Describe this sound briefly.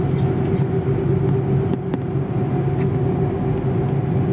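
Airbus A330-300's Rolls-Royce Trent 700 engines at ground idle, heard from inside the cabin as a steady low drone with a few held tones. The power stays level throughout, with no spool-up for takeoff yet.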